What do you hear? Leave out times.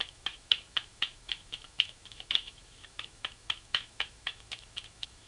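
Deck of tarot or oracle cards being shuffled by hand.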